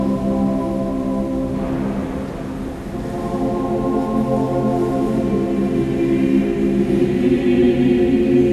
Mechelen, Belgique - Mass
The mass in the OLV-over-de-Dijlekerk. In first, the priest speaking. After, people praying and at the end, beautiful songs of the assembly. During the vocal, the offertory : people opening the wallets and a lot of squeaking of the old benches.
21 October 2018, 11:00